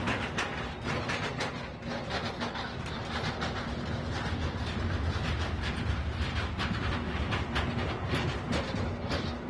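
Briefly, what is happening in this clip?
Train of towed Lint railcars rolling along behind a diesel shunter. The wheels click over rail joints throughout, over a steady low rumble.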